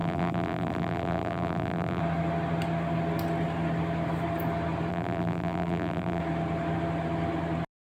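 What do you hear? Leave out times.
Steady mechanical hum of a running motor, with several fixed tones.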